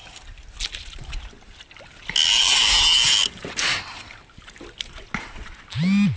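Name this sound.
fishing reel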